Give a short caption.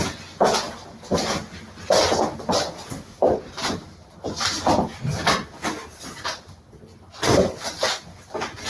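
Irregular soft knocks, taps and scuffs of feet and a plastic hoop on a wooden floor as the hoop is stepped into, rolled and passed over the body.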